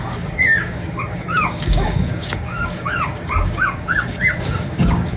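Dog whimpering: a string of about a dozen short, high cries, each rising and falling in pitch, with a few dull thumps, the loudest near the end.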